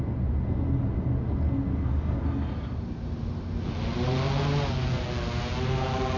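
A multirotor camera drone's motors spinning up about halfway through: a rising whine with hiss that levels off into a steady, many-toned buzz. Before it, a low steady rumble.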